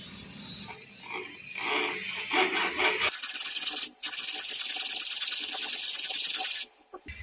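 A hand tool scraping and rasping on wood, cutting out a chip-clearance relief in a wooden hand-plane body: a few irregular strokes, then a steady hiss of about three and a half seconds with a brief break, stopping sharply near the end.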